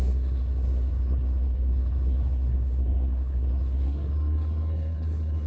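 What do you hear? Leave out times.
Low, steady rumble of a car driving, heard from inside its cabin.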